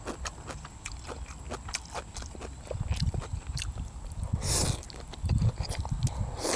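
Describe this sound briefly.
A person eating up close: chewing and crunching with many small wet clicks, broken by four short loud slurps of egg noodles.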